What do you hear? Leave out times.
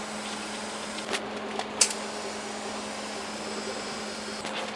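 Arc welding on a steel frame: a steady hum and hiss, broken now and then by sharp clicks and crackles. A faint high-pitched whine from a faulty shielding-gas pressure regulator sits underneath.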